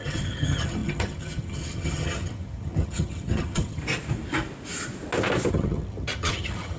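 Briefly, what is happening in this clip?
Light clicks, taps and rubbing of small metal parts and hand tools handled against an aluminium extrusion rail.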